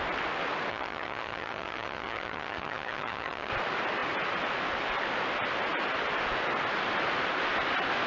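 Steady hiss of a trail camera's built-in microphone, with a thin, steady high tone running through it. A few faint low thumps come about two to three seconds in.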